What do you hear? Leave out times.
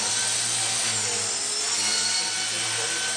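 T-Rex 450 electric RC helicopter with a Scorpion brushless motor in 3D flight: a steady high-pitched motor-and-gear whine with rotor buzz, wavering up and down in pitch as the load changes.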